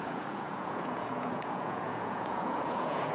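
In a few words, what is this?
ambient noise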